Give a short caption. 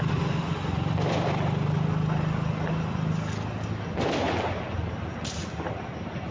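A motor vehicle passes on the street.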